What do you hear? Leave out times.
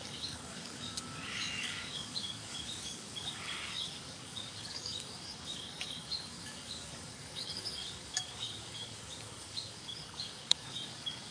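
Forest ambience.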